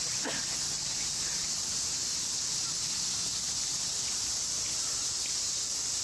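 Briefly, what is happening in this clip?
Steady high-pitched chorus of insects.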